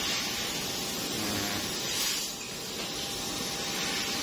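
Steady hissing, whooshing noise of a laser-cutting machine at work, even throughout with no distinct knocks or rhythm.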